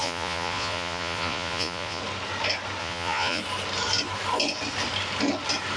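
Chicken, tomatoes and spices sizzling in hot oil in a nonstick wok while a slotted spatula stirs them, with scattered short scrapes and clacks of the spatula against the pan over a steady frying hiss.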